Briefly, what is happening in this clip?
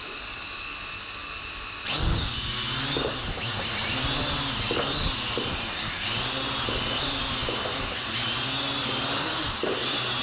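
Kaideng K70C quadcopter's four motors and propellers spinning at low speed.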